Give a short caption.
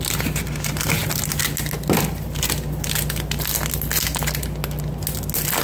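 A Pokémon trading card booster pack's foil wrapper being torn open and crinkled, with irregular crackles and rustles throughout, over a steady low hum.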